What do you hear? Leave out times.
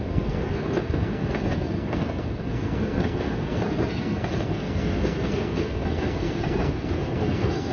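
Freight cars rolling past close by: centerbeam flatcars loaded with lumber.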